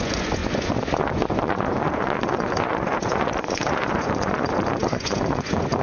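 Steady wind noise buffeting the microphone at speed, over the sound of mountainboard wheels rolling on asphalt, with frequent small knocks.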